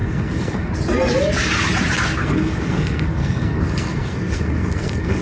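A person's brief vocal sound about half a second in, starting suddenly and fading over about a second, over steady low background noise.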